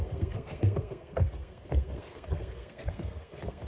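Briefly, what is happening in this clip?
Footsteps going down wooden steps.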